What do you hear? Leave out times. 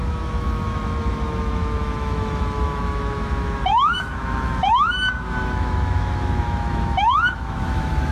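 Emergency vehicle sirens over traffic noise.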